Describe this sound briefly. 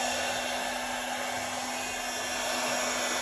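Electric heat gun blowing steadily, a constant rush of air with a steady hum under it, heating a bitumen-based sound-deadening sheet so it bonds.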